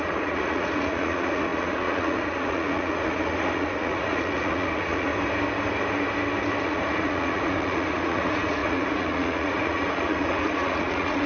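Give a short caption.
Boeing 747-400's jet engines running steadily at idle on the ground: an even, unchanging noise with a constant tone through it.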